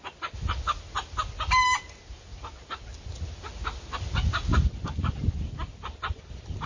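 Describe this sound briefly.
Chickens squawking and clucking in a pen, with a rooster crowing: a hen protests at being caught and held. The calls come in a dense, irregular series of short cries, several gliding down in pitch.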